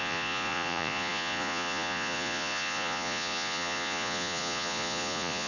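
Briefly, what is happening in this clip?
Airbus A320-family airliner's twin jet engines spooling up to takeoff thrust.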